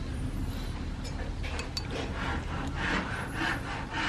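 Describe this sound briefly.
Crisp lettuce leaves crinkling in the hands and a metal spoon scraping food out of a bowl, in a run of short rustling strokes over a low rumble.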